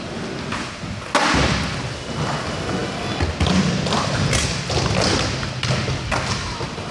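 Skateboarding: wheels rolling with a steady hiss, broken by sharp clacks and thuds of boards popping, hitting obstacles and landing. The loudest crack comes about one and a half seconds in, with several more hits later on.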